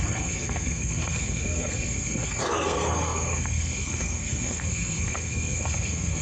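Night-time insects keeping up a steady high drone, with faint footsteps. About two and a half seconds in, a short, loud rustling burst fades over most of a second.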